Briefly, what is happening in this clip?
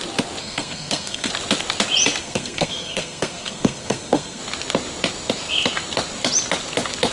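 Forest ambience: a bird gives short chirps again and again over a faint steady insect drone.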